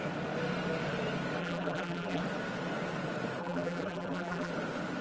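Steady hum of an idling engine, with a thin constant high whine over it and no change in pitch or level.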